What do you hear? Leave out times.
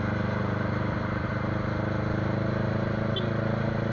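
Motorcycle engine running under way from the rider's seat, with a steady note.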